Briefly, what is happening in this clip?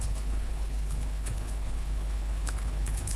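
Computer keyboard typing: short runs of key clicks, over a steady low hum.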